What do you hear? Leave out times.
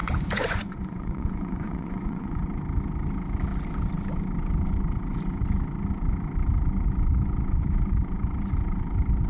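Hooked speckled trout thrashing at the water's surface beside a kayak.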